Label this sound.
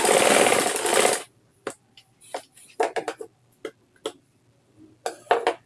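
sewing machine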